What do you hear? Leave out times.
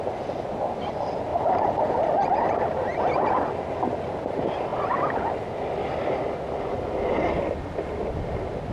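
Axial SCX10 radio-controlled rock crawlers' small electric motors and geared drivetrains whining in uneven bursts as they work their way up over rock.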